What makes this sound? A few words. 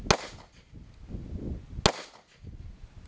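handgun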